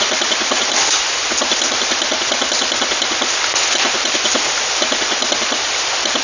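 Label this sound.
cats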